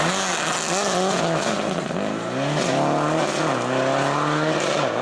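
Subaru Impreza rally car's turbocharged flat-four engine working through a loose corner: the revs swing up and down on and off the throttle, then the engine accelerates away, rising and dropping back with an upshift about once a second.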